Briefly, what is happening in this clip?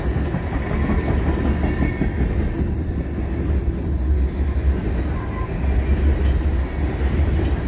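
Empty freight tank cars rolling past on steel rails in a steady, continuous wheel-on-rail roar. Thin high wheel squeals come and go several times, one of them long and drawn out.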